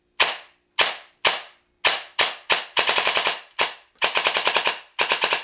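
Airsoft CAR-15 electric rifle with a Warhead brushless motor and high-speed DSG gearbox, fired in semi-auto with quick trigger pulls: sharp single shots about half a second apart, then fast strings of shots from rapid tapping. Each shot cycles and stops at once, the quick trigger response of a brushless motor with precocking and active braking off.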